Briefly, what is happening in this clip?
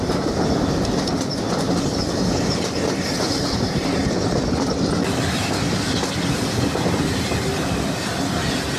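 Passenger train coach running along the line, its wheels clicking over the rail joints above a continuous rumble, heard through an open carriage window.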